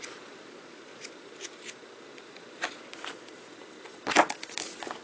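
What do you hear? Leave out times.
Pages of a softcover art book being flipped by hand, the paper rustling in short bursts.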